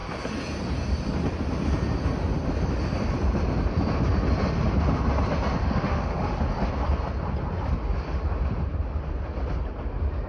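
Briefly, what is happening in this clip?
Freight train cars rolling past close by on steel rails.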